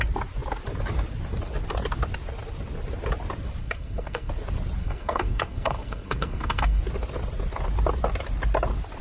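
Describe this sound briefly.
Small screws and a hand screwdriver clicking and tapping against a metal computer chassis as the screws are fitted by hand, with irregular light clicks.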